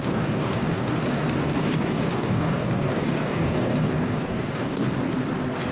Avenue Michal, Paris, France - Walk in Buttes-Chaumont from the main gate to the lake
Walk-in, by winter day, Buttes-Chaumont parc from the main gate to the lake, I took several ambiances in front of the main gate and into the parc: Traffic outside of the parc, the chirp of the bird in the woods, and the screech of the children, snatches of jogger's conversations and stroller's
France métropolitaine, France, 22 January 2021